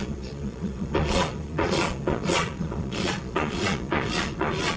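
Chalk scratching on a chalkboard as short lines are drawn one after another: about a dozen quick strokes, sparse in the first second and then two or three a second.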